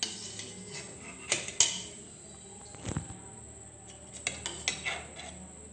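A metal utensil clinking and scraping inside a stainless-steel mixer-grinder jar while ground beetroot paste is scooped out. The sharp clinks come every second or so, the loudest about one and a half seconds in, with a quick cluster of them around four and a half seconds in.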